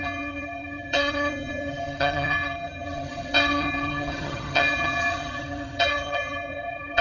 Bruxelles, Rue du melon, les cloches de la Paroisse Sainte Marie / Brussels, Saint Marys Church, the bells.
Vorst, Belgium